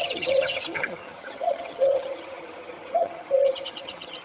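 Common cuckoo calling its two-note 'cuck-oo', the second note lower, about every one and a half seconds. Small songbirds trill high over it.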